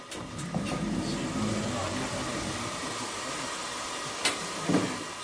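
A loud, steady rushing hiss inside a JR Hokkaido 733 series electric train car. Two sharp knocks come about four and a half and five seconds in, and the noise fades out just before the end.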